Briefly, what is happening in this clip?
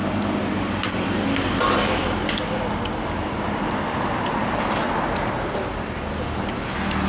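A motor vehicle's engine running close by.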